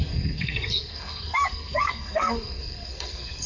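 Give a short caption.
Outdoor countryside ambience: short chirping calls come in clusters.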